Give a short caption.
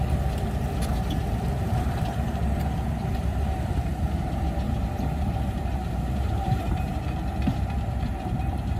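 Bulldozer's diesel engine running steadily, with a few sharp clicks.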